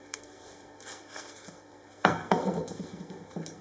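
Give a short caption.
Scissors snipping and gloved hands handling stiff carbon fibre prepreg cloth on a steel table: scattered snips, rustles and small clicks.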